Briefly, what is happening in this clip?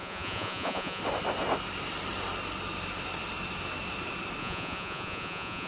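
Honda ST1300 Pan European's V4 engine and wind noise on a helmet camera. The bike slows through a bend.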